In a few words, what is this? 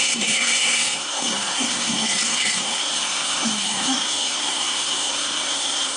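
CNC router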